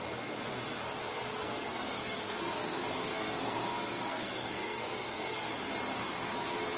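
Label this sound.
vacuum cleaner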